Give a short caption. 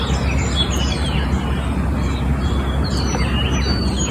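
Outdoor ambience of scattered bird chirps and calls over a low steady rumble.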